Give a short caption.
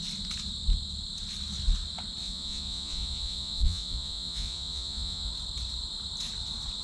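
Steady high-pitched trilling of insects in the woods.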